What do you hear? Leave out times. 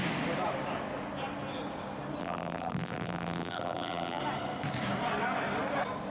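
A futsal ball being kicked and bouncing on a hard indoor court, many sharp knocks scattered through, with players' voices calling out at several points.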